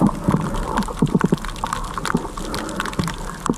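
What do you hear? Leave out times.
Muffled underwater sound from a camera in a waterproof housing: uneven low rumbling of water movement with scattered clicks and knocks.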